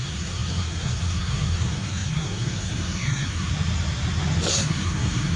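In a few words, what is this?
monkey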